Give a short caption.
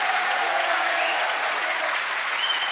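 Concert audience applauding steadily throughout, with cheers and whistles rising over the clapping.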